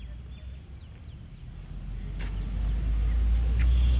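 Outdoor ambience: a steady high-pitched insect chirring with faint scattered bird chirps, and a low rumble that grows louder from about halfway through.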